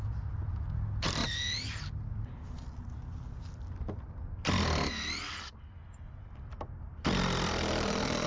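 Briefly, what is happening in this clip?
Cordless drill/driver backing screws out of wooden boards in repeated short bursts, its motor whine rising in pitch each time the trigger is pulled, with squealing and grinding from the screws in the wood.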